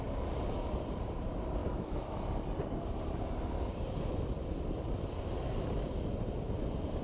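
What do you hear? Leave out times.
Wind rushing over the camera's microphone at road speed, mixed with the Suzuki DR650SE's single-cylinder four-stroke engine running under way.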